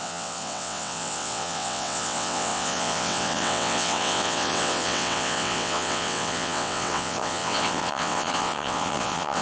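Two LMS Black Five steam locomotives drawing into the platform with a steady hiss of steam, growing louder as they near and pass. From about seven seconds in comes a run of sharp clanks as the second engine goes by.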